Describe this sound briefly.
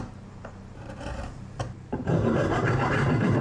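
Hand tools working wood: chisel cuts on a wooden joint.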